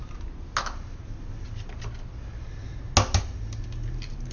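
A raw egg being cracked: two quick, sharp taps of the shell against a rim a little past the middle, with a lighter click about half a second in.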